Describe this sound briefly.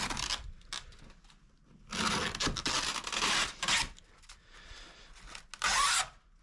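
Rotted wooden boards scraping and tearing as they are worked loose, in irregular bursts.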